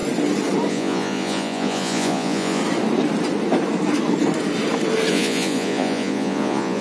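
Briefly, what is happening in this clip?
Passenger coaches of a departing express train rolling past on the rails, a steady loud rumble of wheels on track.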